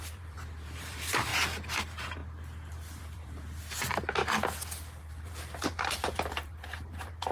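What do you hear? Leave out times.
Scattered short clicks and rustles of things being handled and set down: a plastic drink pouch moved and a paper notepad and pencil laid on the floor. A steady low hum runs underneath.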